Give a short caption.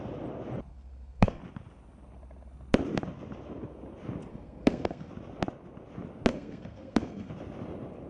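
Multi-shot consumer firework cake firing a run of aerial shots.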